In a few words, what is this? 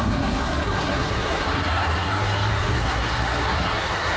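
truck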